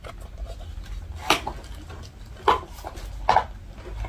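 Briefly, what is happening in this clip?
Hard plastic clacks and light scraping as a figure's foot peg is worked into its black plastic display base.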